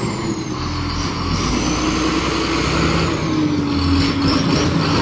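John Deere 6530 tractor's diesel engine running as it drives over a grass silage pit, rolling it; the engine note sags a little about halfway through and then picks back up, with a faint high whine above it.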